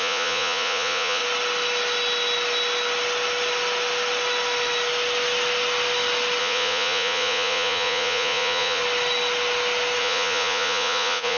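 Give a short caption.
Handheld rotary carving tool fitted with a coarse green Saburrtooth flame burr, running at high speed and grinding into poplar wood. It is a steady whine at one unchanging pitch over a constant hiss.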